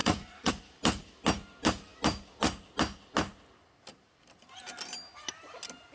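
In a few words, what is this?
tool striking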